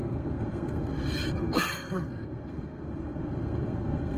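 Steady road and engine noise inside a moving car's cabin, with a short breathy noise with a falling pitch about two seconds in.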